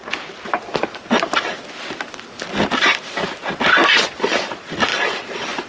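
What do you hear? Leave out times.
A small Arno drawknife with a slightly curved blade shaving the inner bark off a dried Douglas fir branch. The sound is a run of short, repeated scraping strokes of steel on wood.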